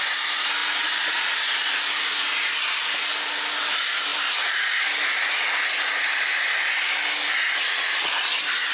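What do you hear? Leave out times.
Self-serve car wash vacuum running: a loud rushing of air with a steady motor hum, changing a little as the nozzle moves.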